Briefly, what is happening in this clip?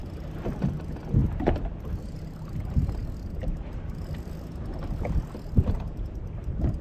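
Wind buffeting the microphone aboard a fishing boat: a steady low rumble broken by irregular low knocks and thumps.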